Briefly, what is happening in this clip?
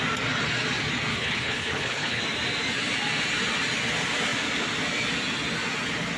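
Steady, loud whooshing drone of air-conditioner outdoor units running, their fans and compressors going continuously.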